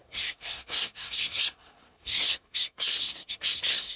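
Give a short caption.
Snipe giving harsh, rasping calls in rapid, dense runs, broken by a few brief pauses; a recorded call of the kind played to lure snipe into nets at night.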